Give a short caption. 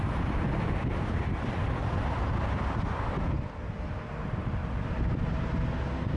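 Wind buffeting the microphone over steady road traffic.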